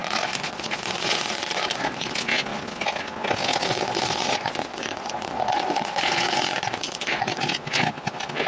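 Small screws being driven by hand into the plastic housing of a steering angle sensor: irregular light clicks, taps and short scrapes of the screwdriver and parts, over a faint steady hum.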